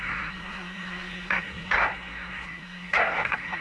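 Apollo 14 air-to-ground radio channel: a steady low hum and hiss, broken by several short bursts of noise on the open link, once near the start, twice around a second and a half to two seconds in, and again for most of the last second.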